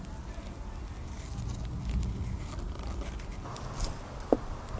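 Low rumble of wind on the microphone outdoors, with a sharp click at the start and a couple of short knocks near the end.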